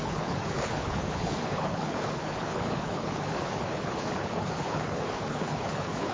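Steady rushing noise of wind on an outdoor microphone.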